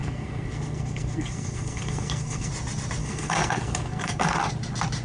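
Low steady hum with light handling noise: a short run of clicks and scratches about three seconds in as plastic felt-tip markers are rummaged through in a cup and one is picked out, with faint marker-on-paper scratching.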